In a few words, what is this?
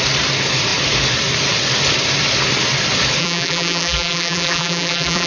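frying food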